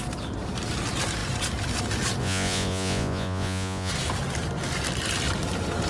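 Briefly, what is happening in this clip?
Cloth rubbing and wiping on a car's side window and mirror, with scattered faint taps and scrapes over a steady outdoor background hum.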